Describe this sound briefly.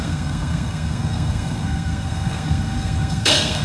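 Steady low hum of kitchen machinery.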